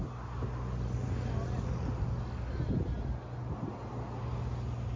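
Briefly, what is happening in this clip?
Tour bus engine running with a steady low rumble while driving, mixed with road traffic noise and a few light knocks.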